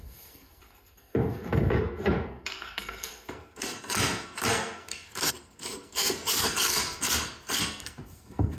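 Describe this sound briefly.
Woodworking sounds. A few wooden thunks open the stretch.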